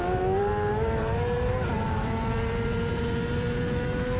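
Honda CBR600 inline-four engine at racing speed, pitch climbing under hard acceleration. There is one quick upshift about two seconds in, then it keeps pulling steadily higher.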